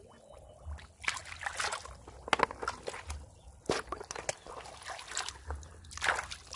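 Shallow water sloshing and splashing as a hand reaches into it to pick up clams from the muddy bottom: irregular splashes, with a few sharp knocks among them.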